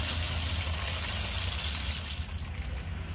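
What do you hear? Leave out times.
Snail shells clattering as a scoopful of snails is tipped from a metal scoop into a wooden tub.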